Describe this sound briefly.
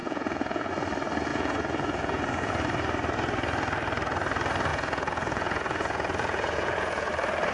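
Light single-engine helicopter (Eurocopter EC120 type) running and lifting off into a low hover, its turbine and rotor noise wavering in pitch as it moves.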